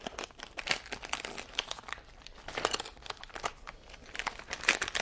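Plastic LEGO minifigure blind bag crinkling as it is cut open with scissors and then pulled open by hand, an irregular run of crackles.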